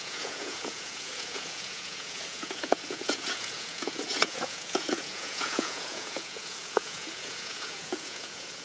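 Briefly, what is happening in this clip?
Chicken curry sizzling in a large aluminium pot, with the scrape and clack of a metal spatula stirring it against the pot's sides.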